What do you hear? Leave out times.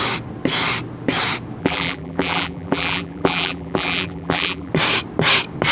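Steel-wire file brush scrubbing along the teeth of a flat metal file, a dry wiry scrape on each stroke.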